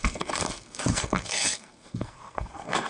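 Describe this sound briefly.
A cardboard box of Upper Deck Ice hockey cards is opened and its packs handled: scattered clicks and taps of cardboard, with bursts of plastic wrapping crinkling.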